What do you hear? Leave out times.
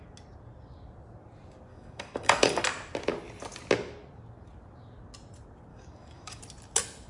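Metal hand tools clinking during a motorcycle valve tappet adjustment.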